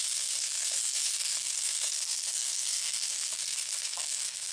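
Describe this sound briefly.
Plastic bag crinkling and frozen dong-geurang-ttaeng (Korean meat patties) clattering into an empty frying pan, in separate clicks and rustles.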